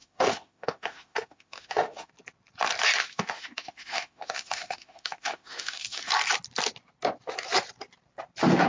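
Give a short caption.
Cardboard hobby box and foil pack wrapping being torn open and crinkled by hand.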